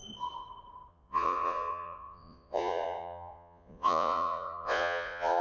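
Pickleball rally: paddles striking the hollow plastic ball, about five sharp pocks a second or so apart that come quicker near the end. Each one rings on in a large gym's echo, with fainter pocks from neighbouring courts.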